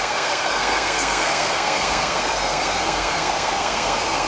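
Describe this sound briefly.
Container freight train wagons rolling past on the rails.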